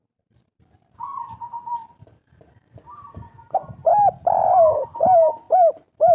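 Spotted dove of the local 'kuk 3' call type cooing. After a brief pause and a soft note, it gives a quick run of short, rounded coos in the second half.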